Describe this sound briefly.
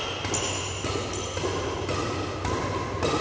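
Badminton rackets striking a shuttlecock with sharp cracks, about a dozen hits.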